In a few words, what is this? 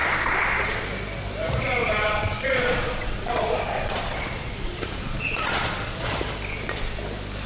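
badminton racket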